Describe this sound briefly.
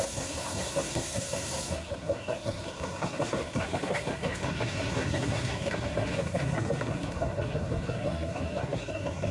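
Level crossing warning alarm sounding in a steady repeating pattern while a miniature steam train of the Romney, Hythe & Dymchurch Railway approaches.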